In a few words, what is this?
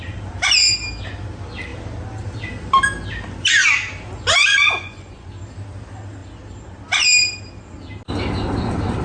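parrot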